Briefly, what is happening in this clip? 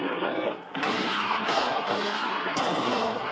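Rapid automatic gunfire from machine guns, almost unbroken.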